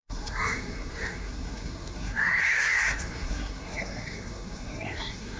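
House crows cawing: a couple of short caws, then one louder, longer caw about midway, followed by softer calls.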